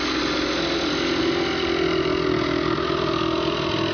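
Kobalt 24V brushless compact reciprocating saw running at a steady speed as it cuts through plywood, trimming the excess off a plywood gusset.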